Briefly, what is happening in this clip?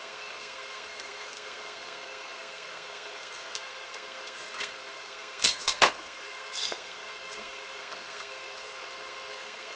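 Steady hum of shop equipment.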